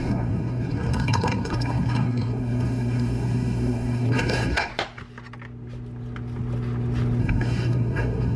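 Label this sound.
spoon and bowl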